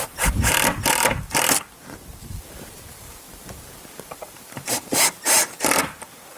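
Cordless impact driver driving small screws through a black ornamental hinge into a wooden lid, in two bursts: a longer one starting just after the beginning and a shorter one about four and a half seconds in.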